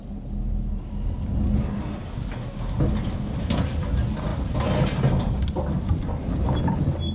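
Pine brush and limbs sliding out of a tipped dump-trailer bed, with repeated cracking and clattering from about two and a half seconds in, over a steady low motor rumble.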